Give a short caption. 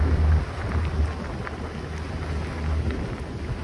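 Heavy rain pelting a sailing yacht in a squall, a dense steady hiss of drops.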